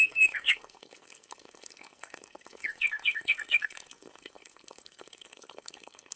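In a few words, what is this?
water pump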